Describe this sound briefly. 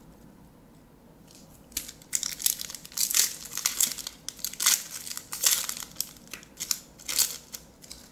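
Plastic wrapper of a Magic.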